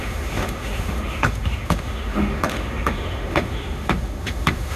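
A series of about seven sharp taps or clicks, unevenly spaced about half a second apart, over faint, quickly repeated high chirps.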